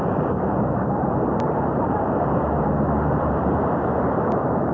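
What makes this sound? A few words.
floodwater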